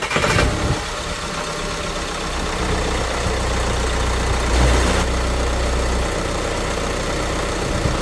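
VW Crafter van's diesel engine firing up, then idling steadily, heard with the bonnet open.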